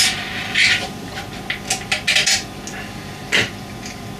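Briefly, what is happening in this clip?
Hard 3D-printed plastic parts of an FGC9 airsoft springer replica clicking, knocking and scraping as they are handled and fitted together.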